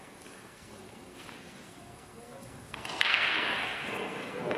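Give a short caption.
Large billiard hall ambience: scattered knocks and thuds with short ringing clacks of carom balls and cues from nearby tables, over a murmur of voices.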